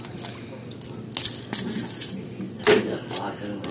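Clear rigid plastic card cases clicking and knocking together as they are handled and set down. A few sharp clicks, one about a second in and two louder ones near the end, with faint rustling between.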